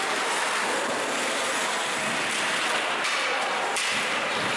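Ice hockey rink: a steady hiss of skates on the ice and arena noise, with sharp knocks about three and four seconds in as a player is checked into the boards.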